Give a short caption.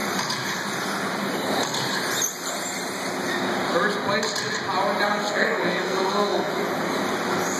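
Electric 1/10-scale 2WD RC buggies racing on an indoor dirt track, a steady running noise of motors and tyres, with indistinct voices over it.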